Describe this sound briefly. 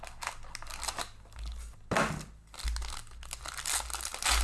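Foil trading-card pack being handled and torn open: crinkling and tearing of the foil wrapper.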